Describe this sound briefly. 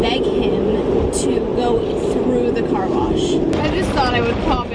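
Automatic car wash running over the car, heard from inside the cabin: a loud, steady rush and rumble of water spray and a rotating brush against the body and windows.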